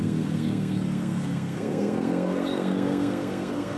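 Diesel engine of a passenger train pulling away, a steady pitched hum under load that wavers slightly and eases a little in loudness near the end.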